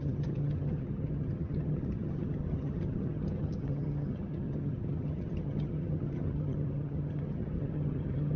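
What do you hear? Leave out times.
A car driving along a road, heard from inside the cabin: a steady low engine drone with tyre and road noise.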